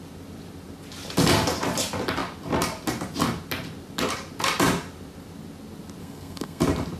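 A cat pawing and scratching at a small closed cat door set in the wall: a quick run of scrapes and knocks for a few seconds, then one more near the end.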